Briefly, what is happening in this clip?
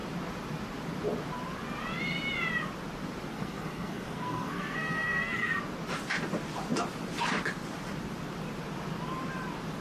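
A cat meowing faintly: a few drawn-out meows that rise and fall in pitch.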